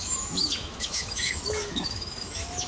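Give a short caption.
Birds chirping, with many short high calls scattered throughout, some rising and falling in little arcs, over light rustling and clicks.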